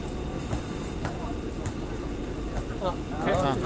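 Steady low rumble of a ride-on mini train running, with a few light clicks; people's voices and laughter come in near the end and are the loudest sound.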